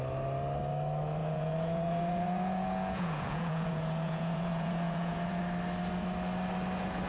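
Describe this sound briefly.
Motorcycle engine under way.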